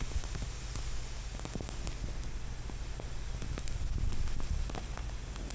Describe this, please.
Sound effects > Objects / House appliances
Yo these matches sounds are LIT (reverb)
A series of lighting a wooden match, whipping it or blowing it out, and quenching it into a small bowl of water. I included lighting a candle twice for good measure. This is the wet, with-reverb sound.
blow-out, candle, lit, matches, matchstick, pyromania, wooden-matches